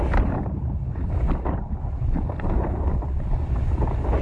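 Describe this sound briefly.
Wind buffeting a rig-mounted action camera's microphone as a windsurf board sails fast over choppy water: a loud, deep, constant rumble with irregular slaps and splashes of spray off the board.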